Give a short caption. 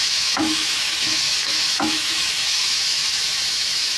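Chopped onion, ginger and green chillies sizzling steadily as they fry in oil in a nonstick frying pan, stirred with a wooden spatula that knocks against the pan now and then.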